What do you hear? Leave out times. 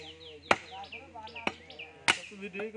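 Heavy meat cleaver chopping through beef onto a round wooden chopping block.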